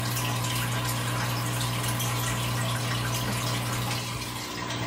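Aquarium water trickling and dripping over a steady low motor hum, from the tank's filter. The hum dips briefly near the end.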